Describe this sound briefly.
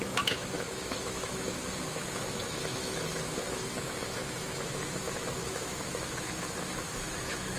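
Pork adobo simmering in a pot over a steady background hum.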